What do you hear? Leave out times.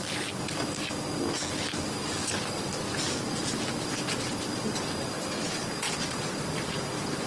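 Footsteps of six-inch clear-platform high heels walking on carpet: faint, irregular soft taps and clicks.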